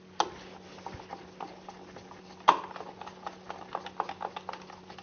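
Screwdriver turning the centre screw of a Schuko wall socket's plastic cover plate: a run of small irregular clicks and scrapes, with a sharper click about two and a half seconds in.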